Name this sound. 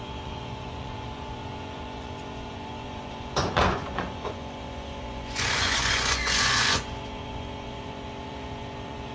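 roller bender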